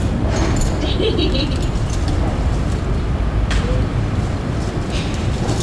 Birds in centre The Hague - Cutting down a tree
Cutting down a tree in a densely built place; branch by branch, from top to bottom. This particularly tree was sick and treating to fall on a daycare center.
This sound really annoys me every time.